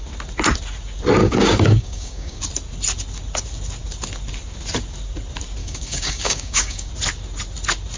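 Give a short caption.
Glossy slime handled by hand: peeled out of a silicone mold, stretched and squeezed, making many small sticky clicks and pops.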